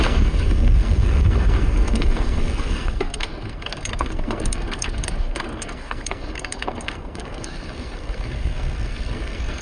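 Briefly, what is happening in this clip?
Mountain bike descending rocky, chunky singletrack: tyres rolling over rock while the chain and frame rattle in many sharp clicks and knocks, over a low wind rumble on the microphone.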